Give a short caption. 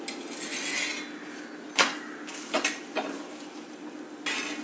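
Flat steel spatula scraping and clinking against a tawa (griddle) as a ragi roti is pressed and turned on it: short scrapes and several sharp clinks at irregular intervals, over a steady low hum.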